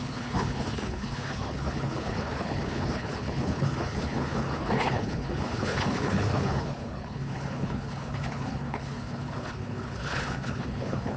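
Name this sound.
jeep engine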